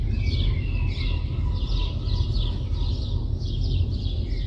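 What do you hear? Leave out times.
A dense chorus of small birds chirping and twittering without a break, over the steady low rumble of the city.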